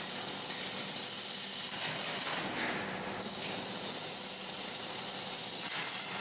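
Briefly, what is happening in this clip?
Laser cutting machine's control panel giving four short beeps over a steady machine hum.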